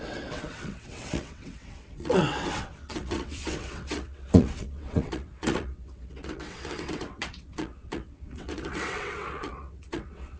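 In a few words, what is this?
breathing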